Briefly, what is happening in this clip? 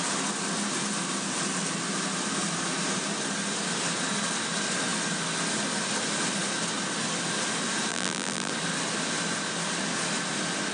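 Loud, steady din of a cornflake flaking line running: motors, the flaking-mill rollers and feed machinery, with steady high whines over the noise.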